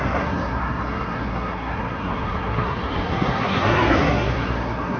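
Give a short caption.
Street traffic: several vehicles pass close by one after another, each swelling and fading, over a steady background rumble.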